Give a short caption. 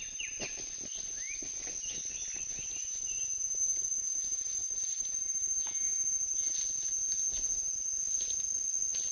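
Insects keeping up a steady high-pitched drone.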